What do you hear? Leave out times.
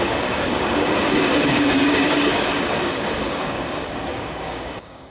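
Passenger train hauled by two electric locomotives passing close by.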